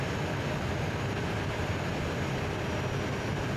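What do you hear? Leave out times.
Steady rumble and hiss inside an Airbus A320 cockpit as the airliner taxis slowly onto its parking stand, its engines at idle.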